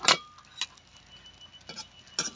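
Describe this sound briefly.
Metal spatula scraping and clinking against a metal frying pan as a fried potato-and-egg fritter is lifted out.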